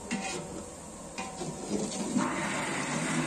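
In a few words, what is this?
frying onions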